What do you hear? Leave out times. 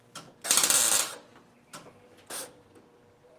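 MIG welder laying weld on sheet-steel firewall patch panels.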